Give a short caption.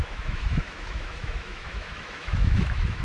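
River water running steadily over a stony bed.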